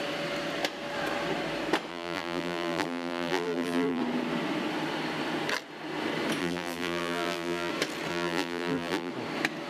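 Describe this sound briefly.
Wuhao WH-533 automatic paper creasing machine running: a steady motor-and-roller hum, with repeated sharp clacks as sheets are fed through and creased.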